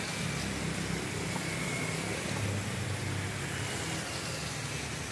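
Motorbike engines passing on a wet street over an even hiss, with a low engine rumble that grows louder about two and a half seconds in.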